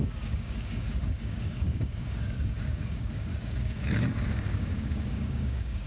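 An engine running nearby, a low rumble, with one brief loud burst about four seconds in.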